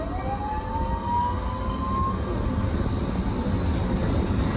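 Hurricane-simulator wind machine blowing and picking up speed. A whine climbs in pitch for about two seconds over a rush of blown air that grows steadily stronger.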